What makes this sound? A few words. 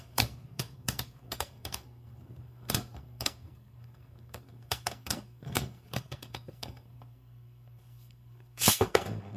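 spinning top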